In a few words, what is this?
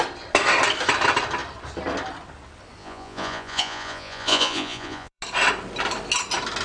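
spoon and pot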